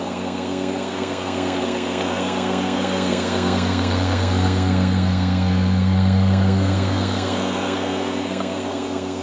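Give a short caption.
Corded electric rotary lawn mower running and cutting grass: a steady motor hum under the whir of the blade.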